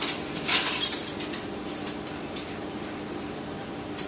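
Light handling noises of a liquor bottle and measuring spoon, a few soft clicks and a brief rustle in the first second, the loudest about a second in, over a steady low hum.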